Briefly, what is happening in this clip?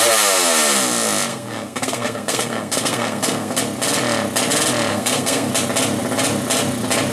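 A 200cc drag-racing motorcycle engine runs loudly and steadily.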